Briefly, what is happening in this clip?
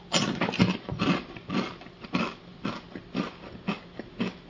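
Close-up chewing of a Ruffles Double Crunch ridged potato chip: a bite.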